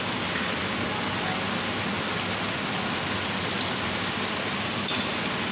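Steady sizzling hiss of cooking oil frying, with faint crackles and a small click about four and a half seconds in.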